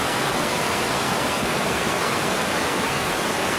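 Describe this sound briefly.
Small river waterfall.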